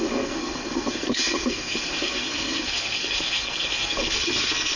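Wire wool scrubbing hard and fast against a stainless steel spoon, a rapid back-and-forth scratching that turns higher-pitched about two seconds in, with one sharp click. The rubbing works the coppering gel into the steel to plate it with copper.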